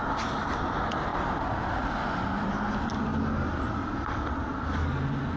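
Road traffic on a city street: a steady wash of passing-car noise, with a low engine hum coming in about halfway through and one sharp click near the end.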